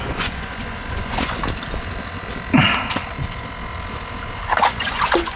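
Water splashing and sloshing in an ice-fishing hole as a largemouth bass is hand-landed through the ice. There is a louder splash about two and a half seconds in and a cluster of smaller splashes near the end.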